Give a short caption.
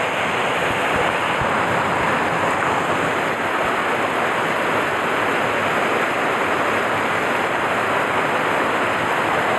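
Mountain stream rushing over rocks and small cascades: a steady, even rush of water.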